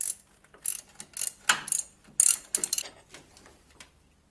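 Socket ratchet clicking in short bursts of strokes as a freed bolt holding the gearbox to the engine block is wound out. The clicking stops about three seconds in.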